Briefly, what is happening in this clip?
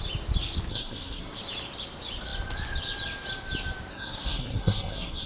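Many small birds chirping continuously, with a few clear whistled calls now and then.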